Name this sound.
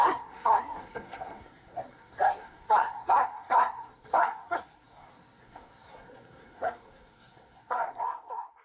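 dog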